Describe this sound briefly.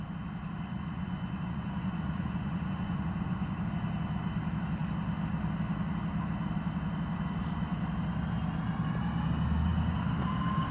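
Deutsche Reichsbahn V100 (class 201/202) diesel-hydraulic locomotive running under power at the head of a freight train, its engine growing louder as it approaches.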